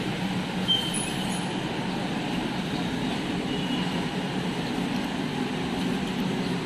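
Steady city street background: a low, even rumble of traffic, with two faint short high tones, one early on and one about three and a half seconds in.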